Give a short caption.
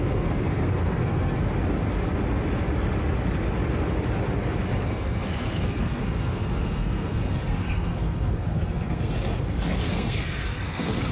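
Automatic car wash heard from inside the car's cabin: a steady, loud rush and rumble of the wash machinery and of water and foam pouring over the windshield and body.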